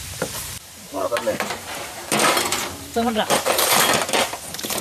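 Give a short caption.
Large metal pans and heaps of squeezed orange peels being handled.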